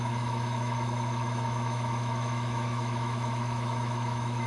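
Small lathe's electric motor running with a steady, even hum as it spins a brass rifle case in its chuck while the case neck is turned.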